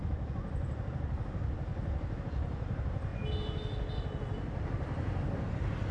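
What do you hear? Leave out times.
Steady rush of wind on the microphone over a Yamaha R15 M motorcycle's single-cylinder engine running at road speed.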